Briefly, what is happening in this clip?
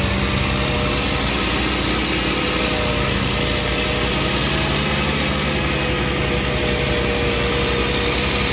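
Prinoth SW4S tracked sidewalk tractor running steadily with its front snowblower throwing snow.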